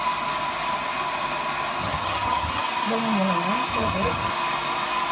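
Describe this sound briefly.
Handheld electric hair dryer running steadily as it blows a dog's coat dry: an even rush of air with a thin, steady whine.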